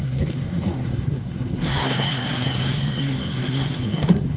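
Yamaha FXHO jet ski engine idling steadily at sea. From about two seconds in until just past four seconds, a high hiss with a steady high-pitched whine sounds over it.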